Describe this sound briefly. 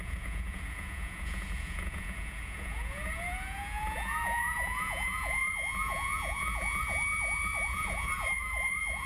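Fire truck cab noise, the engine and road rumble steady while driving.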